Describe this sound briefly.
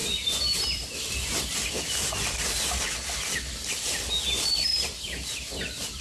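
Chickens clucking.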